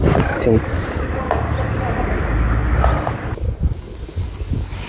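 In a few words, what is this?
rustling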